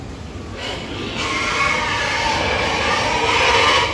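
Many pigs squealing together, building from about one and a half seconds in and loudest near the end, over a steady low rumble.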